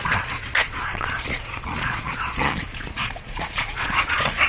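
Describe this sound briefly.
Two dogs, a young pit bull among them, play-fighting, with yips and whimpers amid an irregular run of short scuffling knocks.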